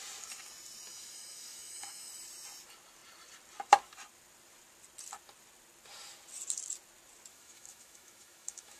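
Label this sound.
3D pen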